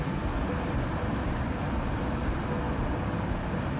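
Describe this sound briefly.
Steady outdoor background noise: an uneven low rumble of wind on the microphone over an even rush, with no distinct events.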